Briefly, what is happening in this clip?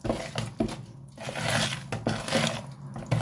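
A wooden spoon stirring a thick, wet sour cream and egg yolk filling in a plastic bowl: irregular repeated strokes of the spoon scraping through the mixture and knocking the bowl's sides, opening with one sharp knock.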